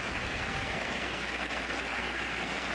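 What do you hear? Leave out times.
A large stadium crowd applauding steadily after a point is won, a dense, even clapping that holds at one level throughout.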